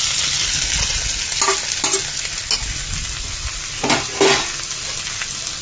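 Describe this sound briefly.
Kabuli chana and potatoes frying in a kadhai.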